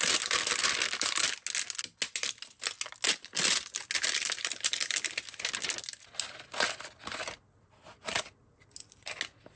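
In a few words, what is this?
plastic wrapper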